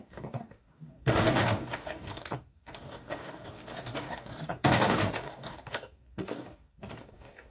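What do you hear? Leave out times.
Electric domestic sewing machine stitching through thick fabric layers in three short runs.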